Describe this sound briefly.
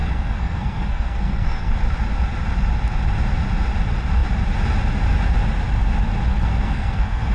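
Wind buffeting the microphone of an action camera on a moving motorcycle, a constant rumble over the steady drone of the bike's engine and road noise.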